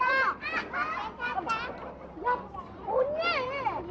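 Young children talking and calling out at play, their high-pitched voices in quick, broken phrases.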